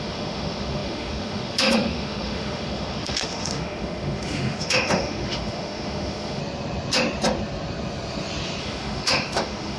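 Jewelry laser welding machine firing single pulses: sharp snapping clicks about every two seconds, several followed closely by a second, over the machine's steady hum.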